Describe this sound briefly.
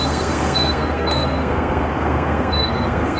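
Touch control panel of a wall-mounted electric bathroom space heater beeping as its buttons are pressed: short high beeps, often in quick runs of three to six. Underneath is the steady rush of the heater's fan blowing air.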